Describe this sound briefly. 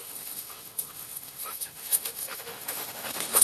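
Two dogs play-fighting rough: panting and scuffling, with many short sharp sounds.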